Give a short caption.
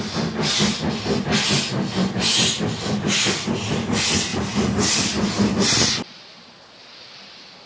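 Steam locomotive of the Midland 4F and Ivatt Class 2MT pairing approaching under power.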